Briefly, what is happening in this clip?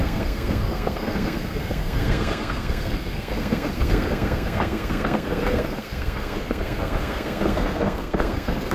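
Electric mountain bike (Specialized Turbo Levo) ridden fast down a dirt trail: tyres rumbling over the ground with a constant clatter of chain and frame rattling over bumps, and wind on the microphone.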